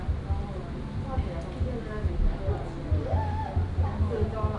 Wufeng Rd., Jiaoxi Township, Yilan County - In the pavilion
In the pavilion, Tourists and children